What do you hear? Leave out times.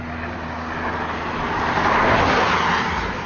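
Road traffic passing close by.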